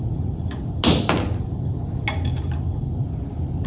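A sharp, loud knock about half a second in, a smaller knock right after, then a few lighter clicks, from a rotational-inertia demonstration rig as its rod with brass masses is set spinning by the torque wheel.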